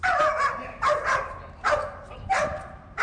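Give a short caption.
Young Dutch Shepherd puppy barking.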